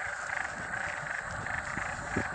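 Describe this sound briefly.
A chorus of frogs calling after heavy rain: a steady, fast-pulsing croaking.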